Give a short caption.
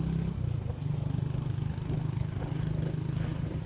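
Motorbike engine running under way through traffic, with road noise.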